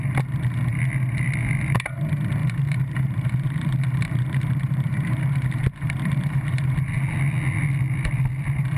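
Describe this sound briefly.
Steady, unbroken rumble and hum of a moving vehicle, with a few faint clicks.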